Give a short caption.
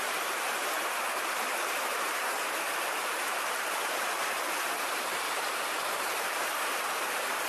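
Steady rush of flowing stream water, an even hiss with no distinct splashes or other events.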